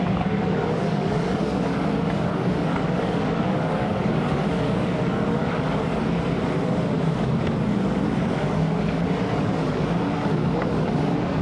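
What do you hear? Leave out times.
A field of winged sprint cars racing on a dirt oval, their V8 engines running hard in a loud, continuous din. Several engine pitches waver up and down as cars lift and accelerate through the turns.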